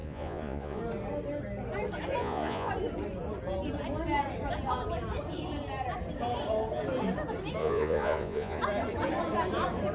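Overlapping chatter of several people talking at once, with no clear single voice.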